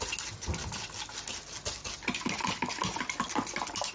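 Metal spoon beating raw eggs in a glass measuring jug, clinking rapidly and steadily against the glass several times a second.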